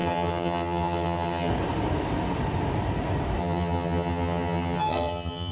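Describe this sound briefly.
Lahore Orange Line metro train running on its elevated track: a steady rumble of wheels and running gear.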